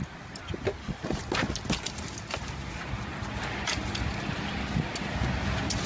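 Yellow Labrador's metal collar tags jingling and clinking as the dog clambers around a car's back seat, with scattered knocks and clicks from its movement.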